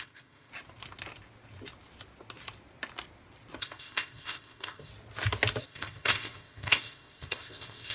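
Sheet of paper rustling and crinkling as a paper airplane's wing is folded and its crease pressed flat against a tabletop. It comes as faint, scattered crackles that grow busier in the second half.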